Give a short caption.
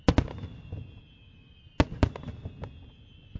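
Star-mine fireworks finale.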